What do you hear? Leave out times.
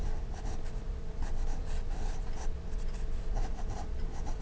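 Graphite pencil scratching on sketch paper in irregular strokes.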